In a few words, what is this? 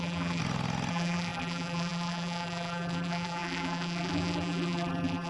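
lawn mower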